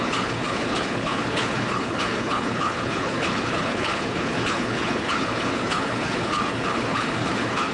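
GE U18C (CC 201) diesel-electric locomotive idling, its eight-cylinder GE 7FDL diesel running with a steady drone. A sharp click repeats about three times every two seconds.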